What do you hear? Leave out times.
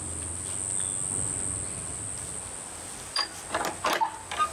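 Steady high insect drone in the yard.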